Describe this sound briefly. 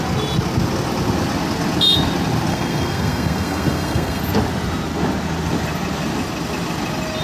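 Slow mixed road traffic of motorcycles, trucks and a bus, engines running steadily.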